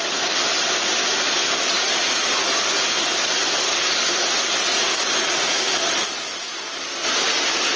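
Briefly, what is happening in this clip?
OPP film labelling machine and its jar conveyor running.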